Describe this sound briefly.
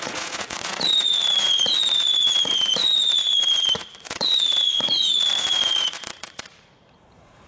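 Gun Powder Selection Box consumer fireworks going off.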